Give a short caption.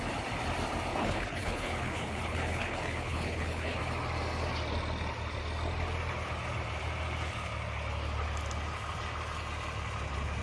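Diesel engine of an REO M-series 2½-ton 6x6 military cargo truck running with a steady low drone.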